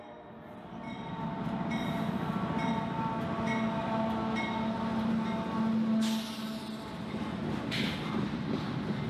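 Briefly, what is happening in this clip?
A train passing close by at a grade crossing.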